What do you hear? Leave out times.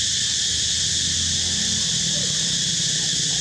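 A steady, high-pitched insect chorus drones without a break.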